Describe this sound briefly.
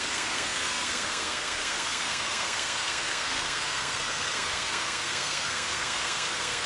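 Small waterfall splashing steadily into a garden pond, a constant rush of falling water.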